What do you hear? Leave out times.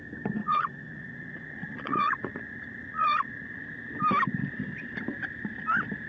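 Two wood duck hens fighting inside a wooden nest box.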